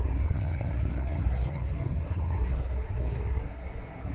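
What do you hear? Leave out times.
KiHa 200 series two-car diesel multiple unit pulling into a station and stopping.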